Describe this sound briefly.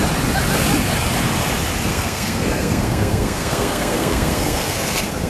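Small sea waves washing and breaking in the shallows, with wind buffeting the microphone.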